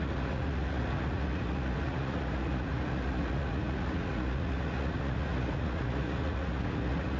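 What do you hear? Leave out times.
KiHa 47 diesel railcar's engine idling with the train at a standstill, heard from inside the car: a steady, unchanging low hum.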